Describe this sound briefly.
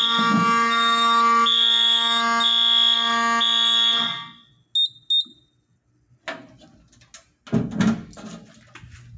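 Wheelock fire alarm horns sounding together: a loud, buzzy horn tone with a high part that pulses in quick repeating blasts.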